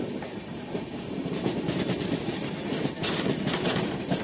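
Kutch Express passenger coach running on the rails, heard at an open window: a steady rumble of wheels and coach, with a few sharp clacks of the wheels over rail joints.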